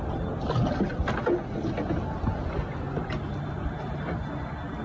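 Steady low outdoor noise of a bamboo raft ride on a calm river, with one brief sharp sound about one and a half seconds in.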